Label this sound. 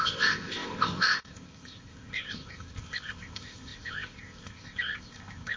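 birds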